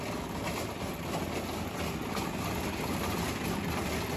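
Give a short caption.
Motor-driven mortar-and-pestle grinder running steadily, its wooden pestle turning and grinding sardai paste in the wide bowl.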